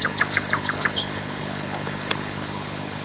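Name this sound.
nightingale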